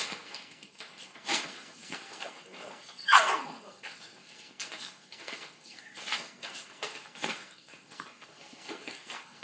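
Two puppies play-fighting, with short scattered scuffles and yips and one loud whining yelp that falls in pitch about three seconds in.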